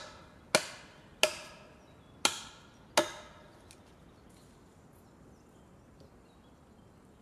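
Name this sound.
wood strikes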